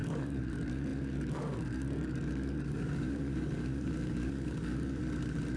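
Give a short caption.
Pro street drag motorcycle engines idling loudly and steadily at the starting line, with a steady high whine above the engine note.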